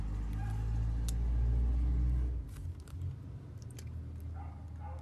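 A deep rumble that builds, then drops off about two seconds in, followed by a few faint ticks.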